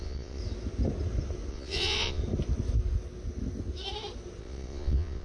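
A goat bleating twice, two short, harsh calls about two seconds apart, with low thumps in between.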